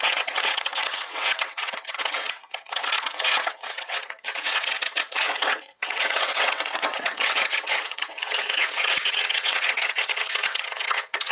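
Clear plastic blister packaging crinkling and crackling as hands flex it and pull an action figure out of it, a dense run of sharp crackles with a brief break about five and a half seconds in.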